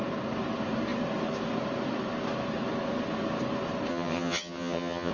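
Steady hum of a fume extractor fan, with one sharp click about four seconds in.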